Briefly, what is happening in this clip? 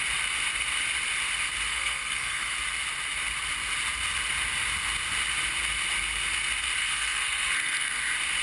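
Motorcycle riding at road speed, heard from a camera on the bike: a steady, loud rush of wind over the microphone, with the engine's note faintly underneath, rising gently a few times as the bike speeds up.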